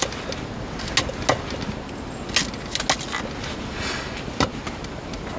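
A knife cutting vegetables on wood: irregular sharp knocks and clicks, a few at a time, with short pauses between.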